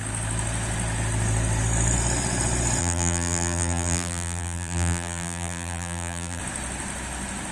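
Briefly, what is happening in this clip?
Massey Ferguson 5435 tractor's diesel engine straining with a loaded manure trailer in deep mud.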